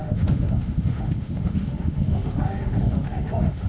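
People talking among themselves in short, casual remarks, over a steady low rumble.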